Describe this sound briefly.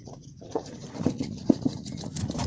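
A kitchen knife scraping along the body of a whole tuna, stripping the thin skin-like outer layer in a quick series of short, irregular scraping strokes.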